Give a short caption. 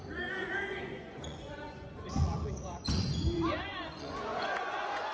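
A volleyball rally in a gym.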